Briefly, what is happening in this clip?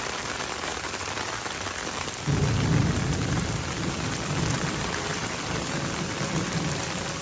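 Heavy rain falling steadily and splashing on pavement, road and parked cars.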